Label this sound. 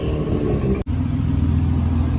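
car engine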